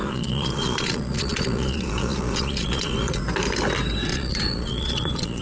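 Plastic joints of a bootleg Transformers Rodimus figure clicking and snapping as it is transformed by hand: scattered sharp clicks, the loudest about three seconds in.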